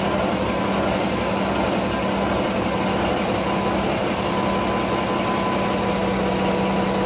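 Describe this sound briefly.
Ship's port main diesel engine running on a test run with its rocker covers off, a loud steady rhythmic clatter.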